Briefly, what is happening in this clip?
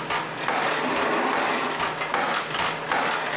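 Skew chisel cutting a spinning spindle of kiln-dried yellow spruce on a treadle lathe: a continuous scraping, peeling noise broken by frequent sharp clicks and knocks. The cut chatters, which the turner puts down to the dryness of the wood.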